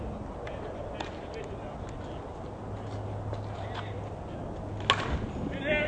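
Outdoor softball field ambience with faint distant voices and a low steady hum through the middle. One sharp crack comes about five seconds in.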